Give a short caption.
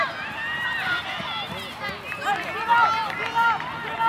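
Several people's voices shouting and calling over one another at a steady, lively level.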